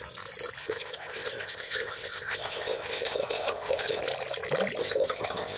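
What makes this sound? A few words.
water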